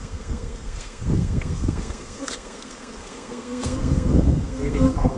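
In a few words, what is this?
bees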